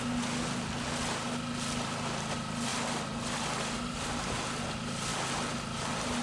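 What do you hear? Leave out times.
Small outboard motor on a dinghy running on the water.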